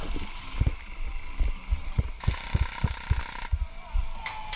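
Running footsteps on grass, heard as deep irregular thuds through a body-worn camera and coming closer together in the middle, with a hiss of about a second a little over halfway in.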